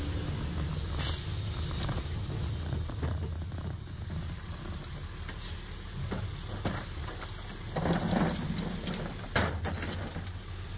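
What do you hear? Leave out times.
Rear-loader garbage truck's engine running steadily.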